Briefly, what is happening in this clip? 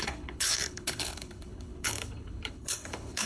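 Plastic mudguard and bike parts being handled and fitted: a run of irregular sharp clicks and taps over light rustling.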